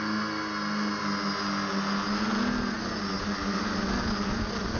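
Electric motors and propellers of a V-tail quadcopter running in flight, heard from a camera on the craft: a steady hum with a high whine, its pitch drifting slightly as the throttle changes. A rough low rumble grows from about halfway through, like wind on the microphone.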